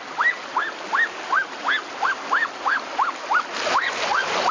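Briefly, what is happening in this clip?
Stream water rushing over rocks at a small waterfall.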